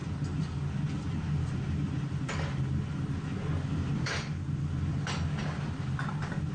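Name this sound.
machine rumble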